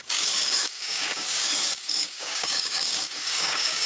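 Handheld angle grinder running on the edges of 1/4-inch steel plate, a steady gritty hiss with a thin high whine, starting a moment in.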